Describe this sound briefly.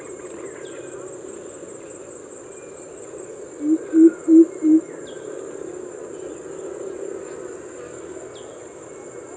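Greater coucal giving its deep 'coop-coop-coop' hooting call.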